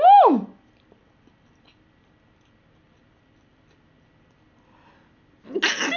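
A woman sneezes near the end: a sudden burst of breath falling into a voiced, downward-sliding sound. At the very start there is a short vocal sound that rises and falls in pitch. Her sneezing is brought on, she says, by very spicy nuclear fire noodle sauce.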